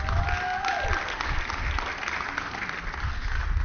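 Church congregation applauding, fairly faint and steady, with a brief call from a voice in the first second.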